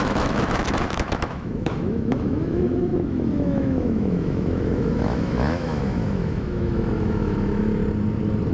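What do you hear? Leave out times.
Several motorcycle engines running, their revs rising and falling.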